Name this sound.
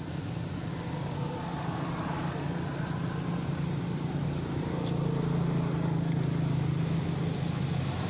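vehicle engine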